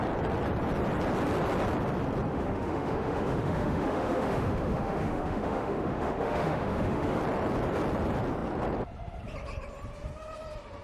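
Electric go-kart driving: a loud, steady rushing noise from the moving kart drops away suddenly about eight and a half seconds in. After that the kart's electric motor is heard whining, its pitch rising and falling with speed.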